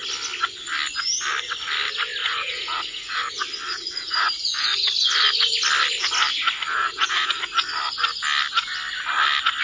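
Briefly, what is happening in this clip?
A chorus of pond frogs calling in rapid pulsing trills, with birds chirping over it.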